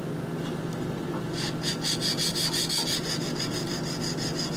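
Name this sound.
knife sharpening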